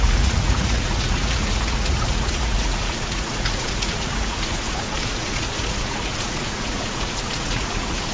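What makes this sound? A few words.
rain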